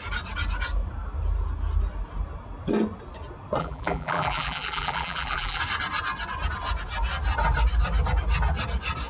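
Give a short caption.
Hand sanding of dried white spackle putty on a foam RC airplane wing with sandpaper: quick scratchy back-and-forth strokes in several long runs with short pauses.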